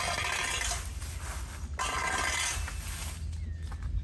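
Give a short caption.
A broom sweeping dry fallen leaves and hard seed pods across a concrete pavement: a scratchy rustle with the pods clinking and rattling, in about four long strokes with short pauses between them.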